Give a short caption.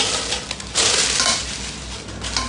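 Hard-anodized aluminium camping pots of a Fire Maple FMC-206 cook set being handled and pulled out of one another.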